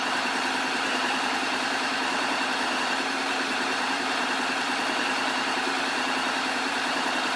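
Honda X-ADV's 745 cc parallel-twin engine idling steadily.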